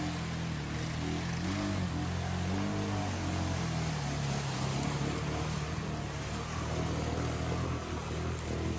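Honda Rubicon 520 ATV engine revving up and down as it churns through deep muddy creek water, with water splashing. The revs climb again near the end.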